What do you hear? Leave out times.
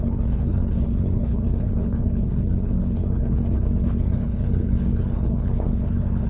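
Charter fishing boat's engine running steadily at an even pitch: a constant low drone.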